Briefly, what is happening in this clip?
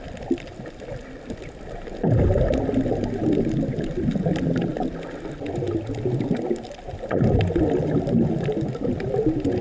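Muffled gurgling and sloshing of water, heard underwater through a camera housing, swelling and fading several times.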